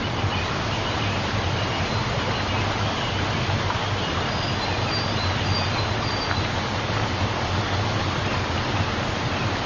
Grigno TN, Italia - Biotopo di Fontanazzo
suoni dall'area protetta dell'ansa del fiume
Grigno TN, Italy